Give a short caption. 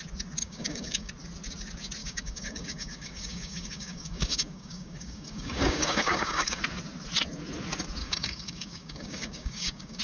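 Small hard gear being handled.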